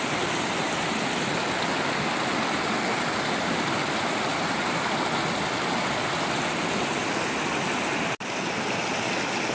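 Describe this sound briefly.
Snowmelt creek rushing and splashing over rocks in a steady, even rush of water.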